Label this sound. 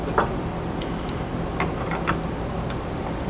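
hand tools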